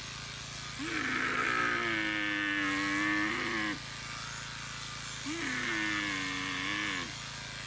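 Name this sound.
camel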